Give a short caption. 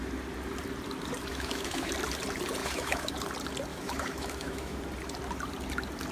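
Water sloshing and splashing around a person's legs as they wade through a shallow, muddy stream, with a steady low hum underneath.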